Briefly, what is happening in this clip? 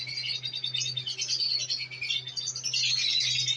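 A flock of caged lovebirds chattering.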